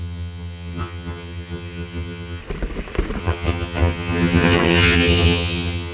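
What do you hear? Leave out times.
Mountain bike coming down a rocky trail and passing close by.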